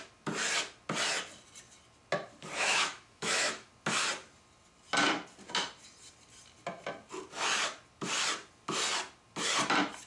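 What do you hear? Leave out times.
Hand sanding wood with a wing-handled sanding block and sandpaper.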